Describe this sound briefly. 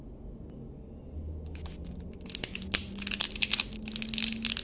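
A shiny plastic candy wrapper crinkling as fingers twist it open and pull it off a hard apple candy.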